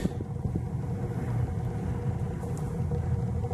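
Steady low mechanical hum throughout, with a brief rustling hiss at the very start.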